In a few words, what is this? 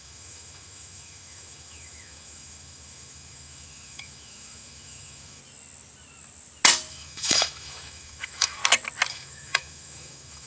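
air rifle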